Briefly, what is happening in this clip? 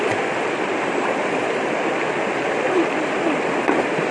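Shallow river rushing steadily over rocks and small rapids.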